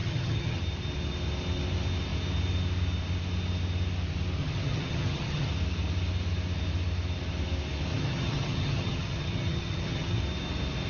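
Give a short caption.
Steady cabin drone of a light twin-engine airplane's piston engines and propellers on final approach, with a faint high whine alongside. One engine's throttle cable is broken.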